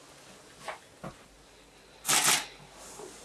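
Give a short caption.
Scattered light knocks and clicks.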